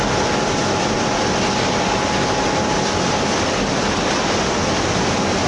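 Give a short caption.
Magnesium wire reacting in molten iron inside an enclosed treatment ladle, a loud, steady rushing noise with a faint constant hum underneath.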